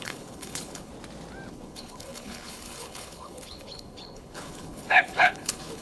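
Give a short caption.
Bird calls.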